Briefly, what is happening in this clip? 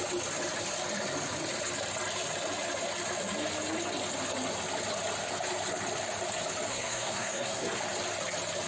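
Water from a small homemade rock waterfall splashing steadily into a garden fish pond.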